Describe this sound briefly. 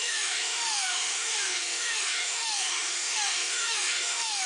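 Several F2C team-race control-line model aircraft engines, small 2.5 cc diesels, running flat out together as a high, steady whine. Each engine's pitch rises and falls in waves as its model circles the pilots.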